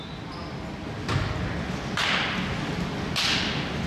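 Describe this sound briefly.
Indoor basketball game.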